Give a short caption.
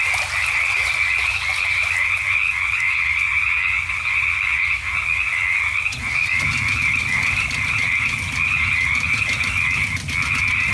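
A frog-like croaking chorus.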